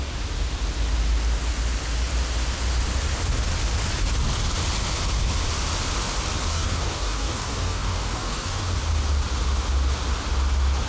Beermannstr., Alt-Treptow, Berlin - wind in birches, night ambience
night ambience at Beermanstr., wind in birch trees.
(Sony PCM D50, DPA4060)
Berlin, Deutschland, European Union, 14 June 2013, ~02:00